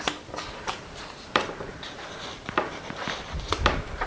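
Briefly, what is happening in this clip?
Paper cut-outs and cards rustling and tapping as they are slid into a paper pocket on a table, a run of many small clicks and scrapes.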